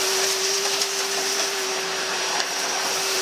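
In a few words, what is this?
vacuum cleaner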